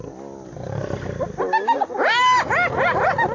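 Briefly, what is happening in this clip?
Spotted hyenas calling excitedly, with several steep rising calls, over the growls of lionesses fighting over a warthog carcass.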